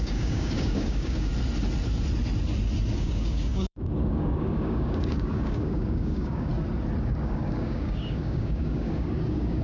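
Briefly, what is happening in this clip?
Steady road and wind noise of a car driving at speed, heard from inside the cabin, with the low rumble strongest.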